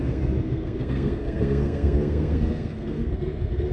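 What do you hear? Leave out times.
50cc scooter engine under way.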